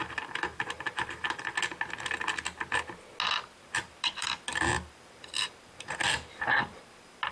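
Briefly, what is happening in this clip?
Small steel hardware handled on a threaded steel rod: washers, a coil spring and wing nuts clicking and rattling as they are turned and slid along the threads, with a faint metallic ring.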